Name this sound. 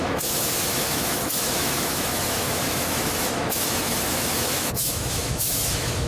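spray gun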